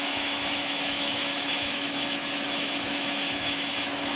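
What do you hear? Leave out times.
Air blower on a charcoal forge running steadily, a rushing of air with a constant hum and a faint high whine, forcing the coals hot while the knife blade heats toward non-magnetic temperature for the quench.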